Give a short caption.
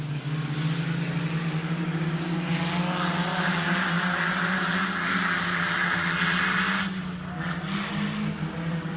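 A field of speedway sedans racing on a dirt oval, several engines running hard with a wavering pitch as the drivers work the throttle through the turns.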